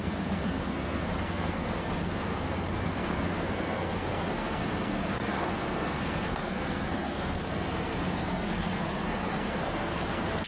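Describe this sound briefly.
Steady rumble of stopped trains' machinery running close by.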